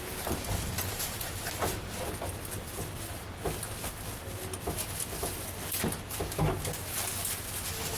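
Artificial pine wreath being fluffed by hand: faint rustling and crackling of its branches, with a few louder crackles about six seconds in.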